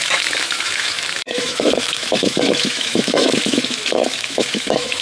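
Chopped onion and dried red chillies sizzling in hot oil in a metal pan, then stirred with a steel spoon that scrapes and knocks against the pan in irregular strokes over the second half. The sizzle breaks off for a moment about a second in.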